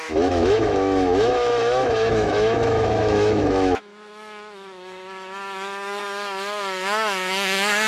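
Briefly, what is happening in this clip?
Honda RC213V MotoGP bike's V4 engine revving up and down as it rides over snow on studded tyres.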